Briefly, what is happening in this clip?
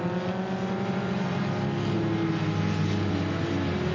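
Several race car engines revving hard at once, their pitch climbing and dropping with gear changes and throttle.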